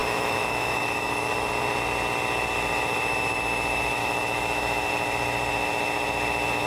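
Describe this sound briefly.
Electric hand mixer running at a steady whine, its twin beaters whipping egg yolk into foam for egg coffee.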